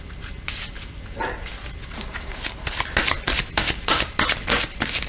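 Sleeved game cards being shuffled and handled on a playmat: quiet at first, then from about halfway in a quick, irregular run of sharp card snaps.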